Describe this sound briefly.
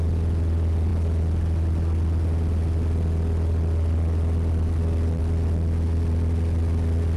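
Cessna light plane's piston engine and propeller droning steadily in cruise, heard from inside the cabin.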